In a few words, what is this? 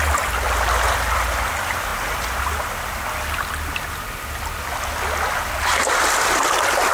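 waves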